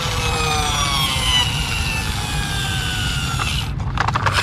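A motor vehicle passing by, its engine's pitch falling slowly over a low rumble, with a few sharp clicks near the end.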